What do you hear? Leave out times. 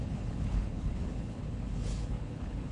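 Semi truck's diesel engine and road rumble heard inside the cab while driving with a heavy load.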